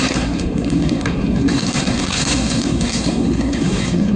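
A clear plastic zip-top bag being pulled open and handled, with faint crinkling and small crackles of the plastic.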